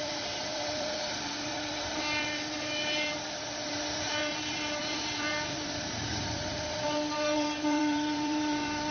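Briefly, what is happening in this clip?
CNC router spindle whining at a steady pitch as its bit routes a profile into a wooden frame, over the rushing noise of the cut.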